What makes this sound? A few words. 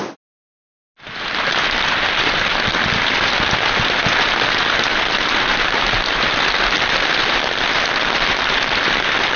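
rain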